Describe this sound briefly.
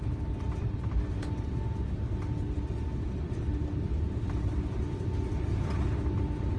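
Airbus A380 cabin noise during the takeoff roll and lift-off: a steady low rumble of engines and rushing air, with a faint steady whine.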